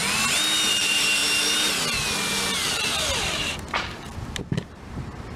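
Cordless drill driving a screw through a solar-panel mount foot into the trailer roof. Its motor whine spins up quickly, holds steady, then slows and falls away over about two seconds as the screw seats. A few light clicks follow.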